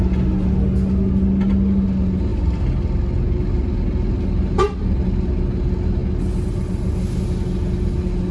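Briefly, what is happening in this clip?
Scania N230UD bus's five-cylinder diesel engine running steadily, heard from inside the passenger saloon as a low rumble with a steady hum.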